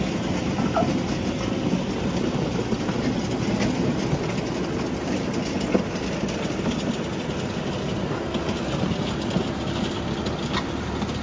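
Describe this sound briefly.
New Holland Workmaster 75 tractor's diesel engine running as the tractor pulls a box blade over a gravel driveway, with scattered ticks of gravel, fading a little as it moves off.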